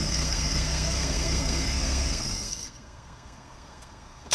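Carbureted inboard engine of an OMC Cobra sterndrive boat idling steadily, then switched off about two and a half seconds in and winding down. Near the end it is restarted and catches at once.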